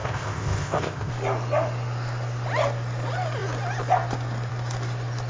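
A dog barking and yelping several times in short calls, over a steady low hum.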